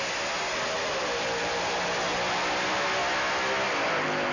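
Two drag-racing dragsters' engines at full throttle on a quarter-mile pass, loud and steady, with the engine note falling in pitch as the cars pull away down the track.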